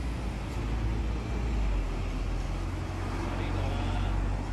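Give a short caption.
Street traffic: a steady low rumble of road vehicles running nearby.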